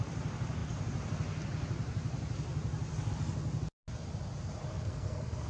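Steady outdoor background noise: a low rumble under an even hiss, with a brief dropout about three and a half seconds in.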